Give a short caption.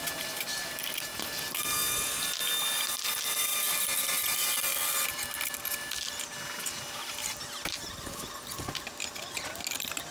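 Light metallic clinks and knocks of steel clutch parts, a pressure plate and flywheel, being handled on a gearbox.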